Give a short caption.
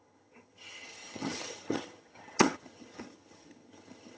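Red plastic file box being picked up and handled.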